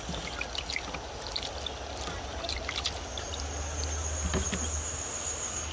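Outdoor ambience: insects droning in a steady high pitch that fades out and comes back about one and a half seconds in. Under it is a low rumble of wind on the microphone, with a few light clicks of hands working in a plastic bowl.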